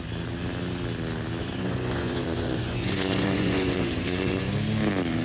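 A small engine-powered tool, of the chainsaw kind, running steadily; its pitch dips about five seconds in. From about three seconds in, light crackles and rustles join it.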